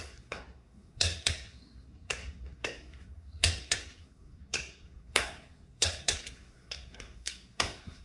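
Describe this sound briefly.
Ratcheting torque wrench clicking in short, irregular runs of sharp clicks as the front pump bolts of a TH350 automatic transmission are run down.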